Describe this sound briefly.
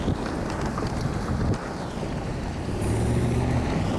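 Wind buffeting the microphone: a steady, loud rumble with no distinct events.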